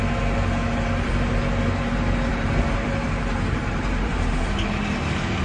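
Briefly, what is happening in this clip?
Case 580 Super M backhoe's diesel engine running steadily as the machine drives along, heard from inside the cab.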